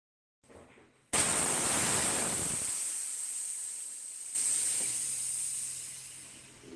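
High-pressure air hissing out of a scuba tank's fill hose connected to a PCP air rifle, in two loud rushes: one starts about a second in, the second about three seconds later, and each fades away. It is the pressure being vented from the fill line once the rifle's reservoir is charged to about 250 bar.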